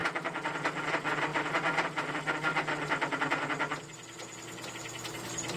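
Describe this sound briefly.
Small metal lathe taking an interrupted cut on aluminium round stock: a rapid, even clatter as the tool strikes the partly flattened work, over the steady hum of the lathe, with the headstock bearings really audible under the load.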